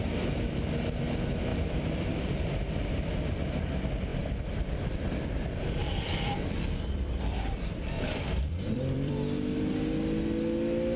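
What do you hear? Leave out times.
Jaguar race car's engine heard from inside the cabin, running hard under load with its pitch climbing slowly as speed builds, over steady wind and road noise.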